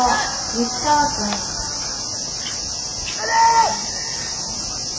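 Baseball players calling out to each other across the field, in short shouts at the start and again about three and a half seconds in. Under the shouts runs a steady high-pitched drone of insects.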